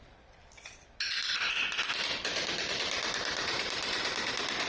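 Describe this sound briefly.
Small metal blade scraping mortar out of the joints between ceramic floor tiles in rapid short strokes. The scraping comes in three long bouts.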